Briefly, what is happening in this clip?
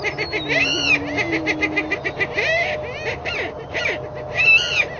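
Greater prairie chickens calling on a lek.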